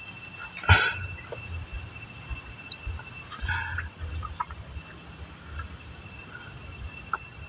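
Night insects chirring in one steady, high-pitched drone, with a single sharp click about half a second in.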